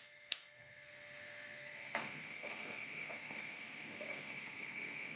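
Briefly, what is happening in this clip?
A pot and eggs being handled on a gas hob, with scattered knocks and clinks.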